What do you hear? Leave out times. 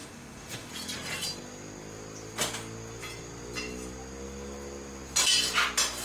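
Irregular knocks and metallic clinks, as of tools and materials being handled, in clusters with pauses between.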